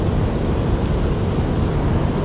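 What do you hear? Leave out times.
Mountain stream rushing over stones close to the microphone: a steady, loud rush of water.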